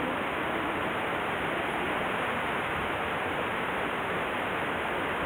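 Steady rush of flowing stream water, an even hiss with no breaks or changes.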